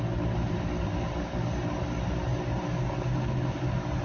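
A steady low electrical hum with a faint even hiss, unchanging throughout, with no distinct knocks or clicks.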